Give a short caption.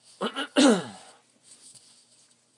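Thin Bible pages being turned, a soft papery rustling and flicking in a small room.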